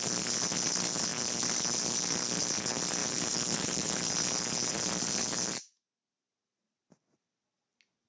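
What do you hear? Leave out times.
High-voltage electric arc from a modified spark gap driven by a miniature Tesla stout bar circuit, discharging between carbon electrodes: a loud, continuous rapid crackling hiss.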